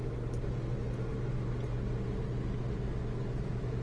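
A steady, low mechanical hum of constant pitch, as from a running motor or machine, unchanging throughout.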